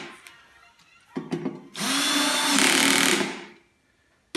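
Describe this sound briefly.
Cordless drill fitted with a cut-off Allen key bit, driving hex screws into a chair's metal swivel plate.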